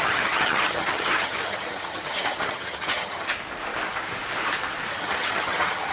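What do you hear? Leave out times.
Fabric shower curtain and liner rustling and crinkling as they are handled and fitted with plastic curtain rings.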